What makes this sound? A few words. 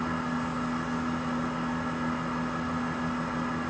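valve grinder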